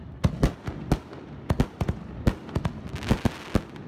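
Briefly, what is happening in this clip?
Consumer aerial fireworks going off in quick, irregular succession.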